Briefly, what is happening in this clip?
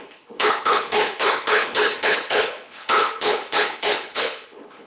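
Claw hammer tapping a chisel to chop out a lap joint in a wooden beam.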